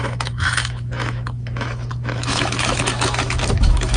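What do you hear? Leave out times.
Chewing and crunching of Takis rolled tortilla chips.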